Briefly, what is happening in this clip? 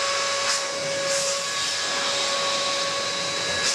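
Electric balloon pump running steadily: a constant motor whine over a rushing hiss of air, with a few faint clicks.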